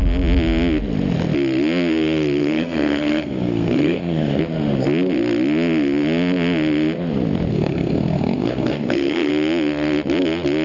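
Onboard sound of a motocross bike's engine at racing speed, its pitch rising and falling again and again as the rider works the throttle and shifts gears.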